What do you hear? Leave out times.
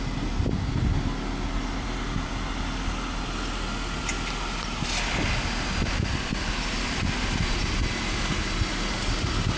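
A car engine idling steadily, with scattered soft low thumps and a few light clicks.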